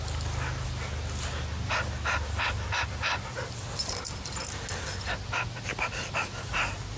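Black Labrador panting from play with a ball, in quick breaths about three a second, in two runs starting about one and a half seconds in. A few sharp high clicks in the middle.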